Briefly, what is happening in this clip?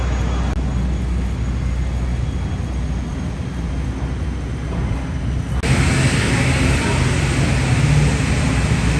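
Steady drone of aircraft noise on an airport apron with a strong low hum. It changes abruptly in tone and loudness several times where short clips are joined.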